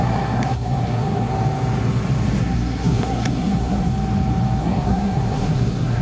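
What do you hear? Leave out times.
Combine harvester's engine running steadily, with a few light clicks and knocks.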